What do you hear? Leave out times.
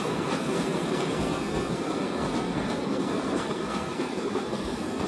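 Passenger train of Czech Railways coaches rolling past and away through station pointwork. The steady rumble of wheels carries a run of clicking clatter over rail joints and points, with a few brief faint wheel squeals.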